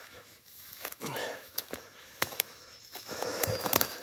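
Footsteps through forest undergrowth: rustling grass and leaf litter with a scatter of sharp little snaps and cracks from twigs underfoot, coming thicker in the second half.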